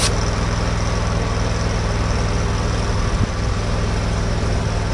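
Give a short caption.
Torch gouging the cracked steel of an excavator stick.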